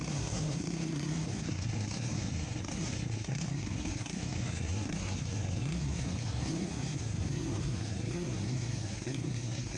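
Honda CG motorcycle fitted with a 230 cc single-cylinder OHC engine (66 mm bore by 66 mm stroke, CRF 230 type), running loudly while being ridden off, its engine speed rising and falling with the throttle.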